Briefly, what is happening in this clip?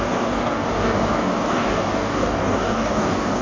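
Class 43 HST power car 43156 running slowly into the platform. Its diesel engine gives a steady, even hum mixed with the noise of the train moving along the rails.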